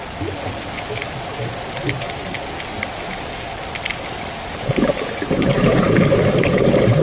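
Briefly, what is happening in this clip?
Underwater camera audio.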